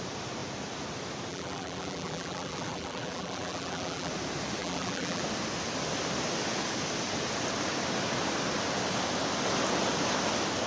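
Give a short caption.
A muddy river in spate rushing past in full flood, a steady, loud wash of fast floodwater carrying branches and debris.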